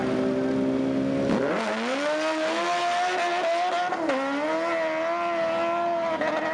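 Sport motorcycle engines held at high revs on the start line. About one and a half seconds in, one bike launches and its engine note climbs steeply through the gears, dipping once at a gear change before rising again as it accelerates away down the drag strip.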